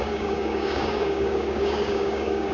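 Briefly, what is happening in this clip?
Hard, fast breathing through an SCBA face mask and regulator.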